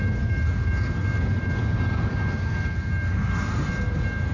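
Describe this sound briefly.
Double-stack intermodal freight cars rolling slowly over the rails, a steady low rumble. A level-crossing warning bell rings throughout with a steady pulsing high tone.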